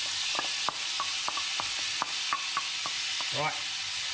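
Freshly added chopped onion sizzling in hot vegetable oil with cumin seeds in a stainless steel pan, a steady hiss, with a dozen or so sharp taps of a wooden spatula against the pan and the bowl.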